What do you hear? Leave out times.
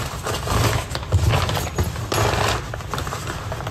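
Kraft paper bag and plastic packaging rustling and crinkling in irregular bursts as hands unpack it, with a few sharper knocks as items are set down on the desk.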